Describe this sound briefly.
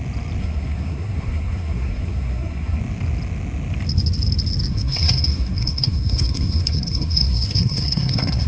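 Steady wind rumble on the microphone.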